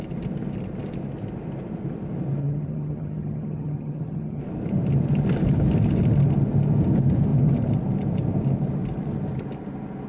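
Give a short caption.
Cabin engine and road noise of a Mazda2 on the move.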